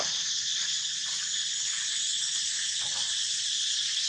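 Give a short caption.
Steady high-pitched drone of an insect chorus, unbroken throughout, with a few faint small clicks and rustles beneath it.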